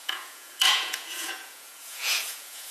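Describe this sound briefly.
Small objects handled on a work surface.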